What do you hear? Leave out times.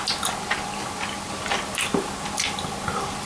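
Soft, wet chewing and mouth clicks of a person eating fried nutria offal.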